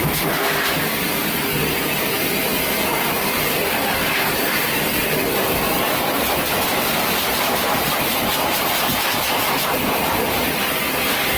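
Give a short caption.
Dog-grooming high-velocity dryer blowing air through its hose and nozzle over a small dog's coat: a steady, loud rushing hiss.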